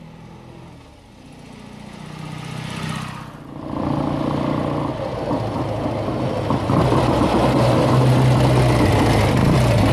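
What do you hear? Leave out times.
Classic BSA motorcycle engines running as the bikes ride past one after another. The sound starts faint, builds, and changes suddenly a few times as one bike gives way to the next.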